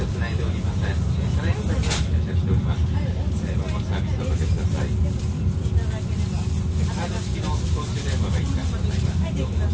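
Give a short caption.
Interior running noise of a 485-series express train car at speed: a steady low rumble of wheels and motors.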